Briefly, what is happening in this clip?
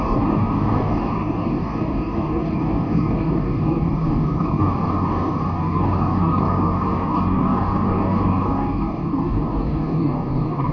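A vehicle running steadily: a continuous low rumble and noise.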